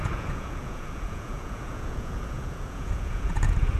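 Wind buffeting the microphone of a parasailer's camera in flight under the canopy: a steady rush of wind noise that grows gustier and louder near the end.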